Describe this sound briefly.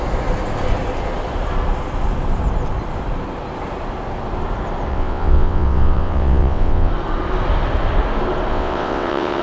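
Heavy diesel engine idling steadily, with scattered sharp metal clanks and knocks from work on the low-loader trailer.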